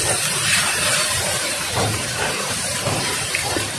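Blended spice paste sizzling with a steady hiss in a wok as it is stirred with a silicone spatula, with soft irregular strokes under the hiss, the paste being fried until fragrant.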